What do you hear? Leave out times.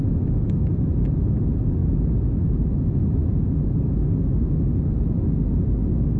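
Airbus A320-232 climbing after takeoff, heard from inside the cabin: engines and airflow make a steady, even low rumble. A few faint clicks are scattered through it.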